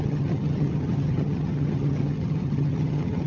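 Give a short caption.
Cabin sound of an ATR 42-600's Pratt & Whitney PW127 turboprops in flight: a steady, loud low propeller drone with a deep hum.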